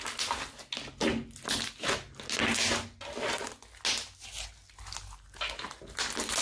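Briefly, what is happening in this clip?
Hands squeezing and kneading a crunchy slime with small beads mixed in, crackling and popping in irregular bursts with short pauses between squeezes.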